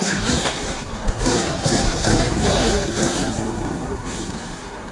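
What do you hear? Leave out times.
Arrma Kraton EXB 1/8-scale RC truggy with a Max6 brushless system being driven over rough ground, its tyres and chassis making a steady rough scraping noise.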